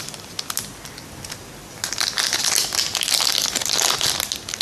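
Small clear plastic bag crinkling as fingers pinch it and pull it open: a few sharp crackles at first, then a dense burst of crinkling from about two seconds in that stops abruptly at the end.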